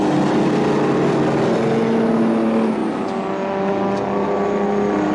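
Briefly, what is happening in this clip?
Engines of several scaled-down semi-truck race cars running together at racing speed, several engine notes at different pitches overlapping and shifting as the trucks pass.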